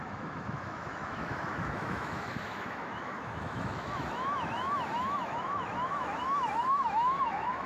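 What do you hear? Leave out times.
Street traffic noise with a vehicle siren sounding in two short spells.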